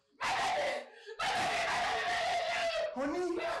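A woman screaming in distress: a short loud cry about half a second in, then one long scream of about two seconds at a steady pitch.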